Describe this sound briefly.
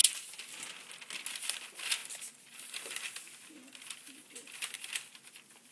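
Paper sleeve pattern rustling and crinkling as it is flipped over, folded and smoothed flat on a table.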